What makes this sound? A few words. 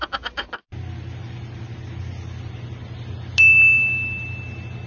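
ding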